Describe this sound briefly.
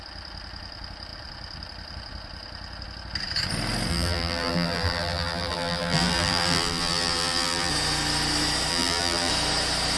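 Engine of a Hud-Son HFE 36 bandsaw mill running steadily as the blade saws red oak and throws out sawdust.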